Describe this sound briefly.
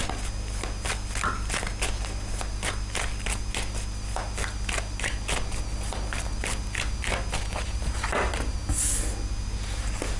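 A deck of tarot cards being shuffled by hand, a quick, uneven run of soft card clicks and slaps.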